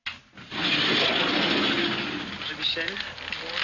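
Cellophane wrapping on a large bouquet of flowers rustling and crinkling as it is handled. It starts suddenly, and voices join in near the end.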